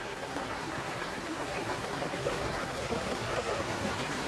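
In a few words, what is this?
water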